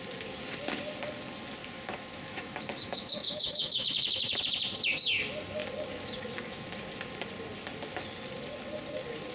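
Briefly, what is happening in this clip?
Red squirrel gnawing a hazelnut shell: faint scratchy clicks and crackles throughout.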